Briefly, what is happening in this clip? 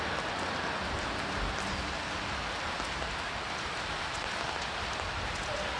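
Rain mixed with road traffic on a wet city street: steady rain noise.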